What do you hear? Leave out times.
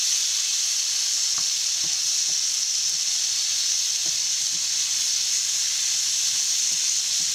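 Chopped tomatoes dropped into hot oil with spiced onions and capsicum in a nonstick frying pan.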